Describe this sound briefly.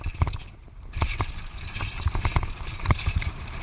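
Downhill mountain bike riding fast over rough dirt and rock, heard from a camera mounted on the bike: wind rumble on the microphone that swells and falls in surges, with constant rattling and sharp knocks from the bike and tyres over the ground.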